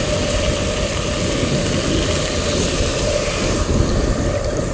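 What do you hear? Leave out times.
Water poured slowly from a steel mug into a hot kadhai of masala-fried fish on a gas burner, giving a steady hiss over a low rumble.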